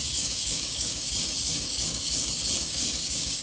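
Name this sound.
knife sharpening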